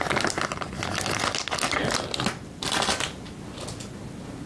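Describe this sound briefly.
Foil booster-pack wrapper crinkling and tearing as it is ripped open by hand.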